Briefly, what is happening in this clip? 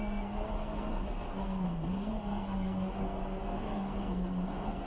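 Inside the cockpit of a small-capacity Group A (A6 class, up to 1.6-litre) rally car at full stage pace: the engine is held at high revs, and its pitch drops and climbs back several times as the driver shifts gear and lifts for corners.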